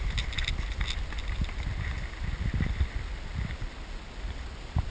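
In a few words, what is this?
wind noise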